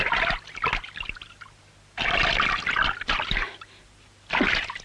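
Water being poured and splashing, in several short bursts with gaps between them; the longest runs through the middle.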